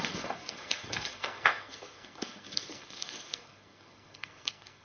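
Scattered rustles and light knocks, as of things being handled, loudest in the first half with one sharp click about a second in, then a few faint clicks near the end.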